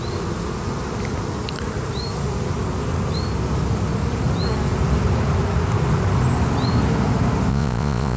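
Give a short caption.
Honeybees buzzing in and out of the hive entrance, a steady humming drone from many wings at once, the sound of a busy, healthy colony in full flight.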